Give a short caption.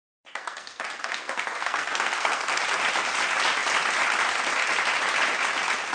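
Two single sharp claps.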